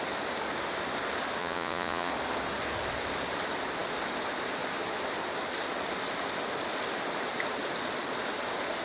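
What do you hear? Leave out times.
Shallow mountain stream rushing steadily over a stony bed, water breaking over cobbles in small riffles.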